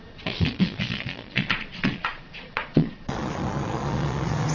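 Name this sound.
cat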